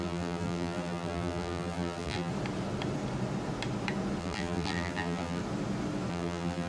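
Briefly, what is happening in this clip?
Steady kitchen hum of fans or ovens.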